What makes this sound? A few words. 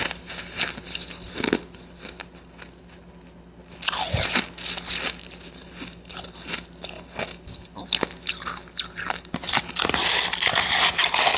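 ice chewing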